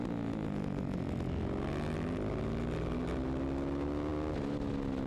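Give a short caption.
KTM 450 SMR supermoto's single-cylinder four-stroke engine under racing load, heard from the rider's helmet. Its pitch climbs again and again as it accelerates and drops as the throttle is closed for the next corner.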